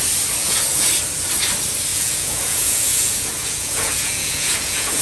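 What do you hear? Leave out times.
Loud, steady airy hiss of a car-wash vacuum hose cleaning a car's interior, swelling now and then.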